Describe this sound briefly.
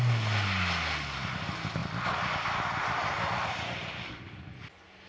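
Rally cars driven flat out past the roadside, one after another. Each engine revs hard and drops back through gear changes and lifts, and the first car's engine note falls steeply as it goes by.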